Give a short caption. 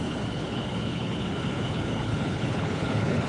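Tobu 50050-series electric train pulling out and accelerating past.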